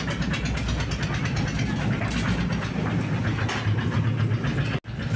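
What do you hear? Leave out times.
Small engine of a motorized rail lorry (molek) running steadily under way, with rapid even engine pulses and a strong low rumble.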